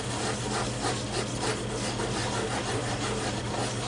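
Fingertips rubbing the damp paper layer off a reverse image transfer on a painted coaster, a rhythmic rubbing of about three strokes a second that rolls the leftover transfer paper away in little bits.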